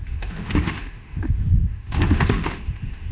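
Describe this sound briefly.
A wood-framed house wall being pulled down with a rope. The timber gives several sharp cracks and snaps.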